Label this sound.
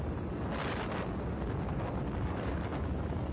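wind noise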